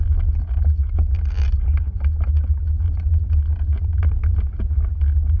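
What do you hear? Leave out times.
Microlight trike engine running at low power with a deep, steady rumble and scattered irregular knocks. The engine is rough-running and missing badly below full throttle.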